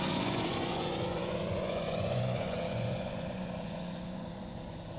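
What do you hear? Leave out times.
Propeller engine of a radio-controlled model Messerschmitt M23c flying past overhead.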